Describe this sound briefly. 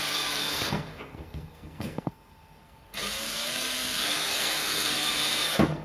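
Cordless drill-driver driving screws into a particleboard tabletop to fix plastic fittings.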